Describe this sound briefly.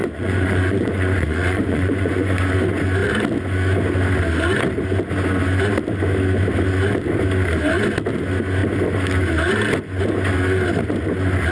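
Racing boat's outboard motor running flat out under a constant rush of spray and water, with frequent sharp knocks as the hull slams over the waves.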